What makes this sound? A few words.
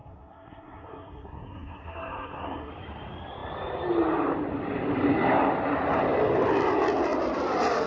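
jet aircraft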